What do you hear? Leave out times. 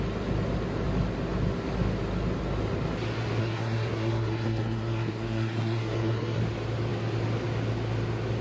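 Steady drone of a motor yacht's engines running under way, mixed with a constant rush of wind and water.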